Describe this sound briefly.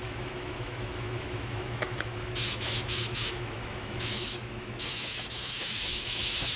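A small mini jet paint spray gun hissing as it sprays silver basecoat.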